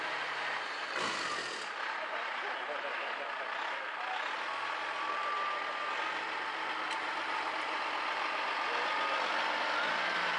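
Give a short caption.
Vehicles of a slow convoy rolling past, with voices around them.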